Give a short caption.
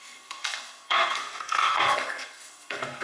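Metal hand scraper scraping across the face of a bent plywood chair panel in quick, irregular strokes with short pauses between bursts, taking off old wood and glue remnants.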